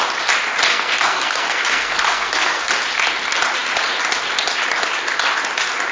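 Audience applauding: a sustained round of clapping from a hall full of people, at its fullest early on and easing slightly towards the end.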